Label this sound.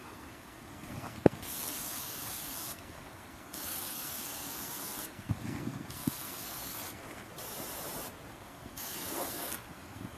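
airbrush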